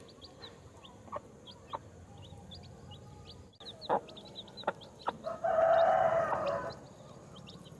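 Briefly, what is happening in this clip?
Baby chicks peeping in short, high chirps throughout.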